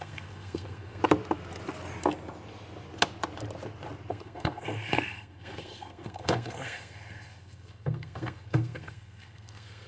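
A plastic air intake duct being worked loose and lifted off by hand, with scattered plastic clicks, knocks and rustling. A steady low hum runs underneath.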